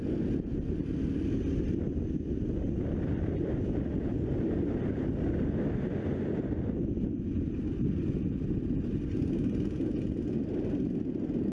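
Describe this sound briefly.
A 9 hp racing kart engine running hard through a lap.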